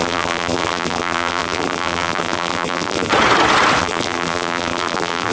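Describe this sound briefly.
Steady rain falling, with scattered single drops ticking through it.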